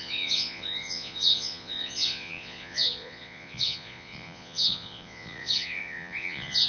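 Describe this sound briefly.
Garden birds calling.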